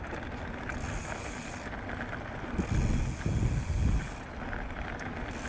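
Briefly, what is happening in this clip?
Hardtail mountain bike rolling along a dry dirt singletrack: a steady rush of tyre and wind noise on the handlebar camera, with irregular low thumps from the bumpy trail.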